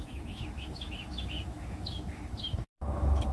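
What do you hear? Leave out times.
Small birds chirping, a quick run of short chirps over a low rumble.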